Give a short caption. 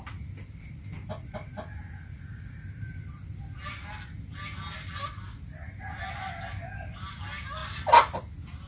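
Chickens clucking.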